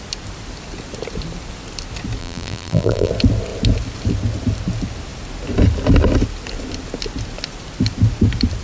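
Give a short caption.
Muffled underwater knocks and clicks from a speargun and its shooting line being handled, with a speared fish on the line.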